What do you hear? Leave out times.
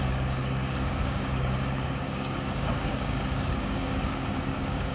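Diesel tractor engines of a Massey Ferguson 1035 DI and a Mahindra 475 DI running steadily while the Massey Ferguson pulls the mud-stuck Mahindra by a drawbar.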